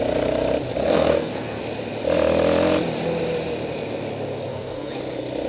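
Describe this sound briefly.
Yamaha Raptor 350 ATV's single-cylinder four-stroke engine, heard from on board, revving up and falling back again and again as it is ridden through the bends, with a few brief dips when the throttle is shut off.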